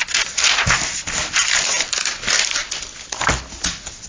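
A sheet of lined notebook paper rustling and crinkling as it is handled and laid down, with two sharp taps near the end.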